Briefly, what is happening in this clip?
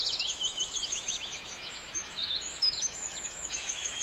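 Many small songbirds chirping and singing, a dense run of short, high calls.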